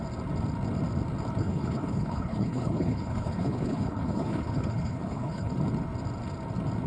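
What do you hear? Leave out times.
Wind buffeting and road rumble on a handlebar-mounted GoPro action camera on a moving bicycle.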